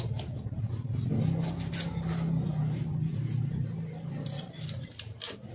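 A steady low engine drone, like a nearby vehicle running, lifting slightly in pitch after about a second. Over it come short scrapes and taps of a knife cutting through a small fish's gills against a wooden chopping block.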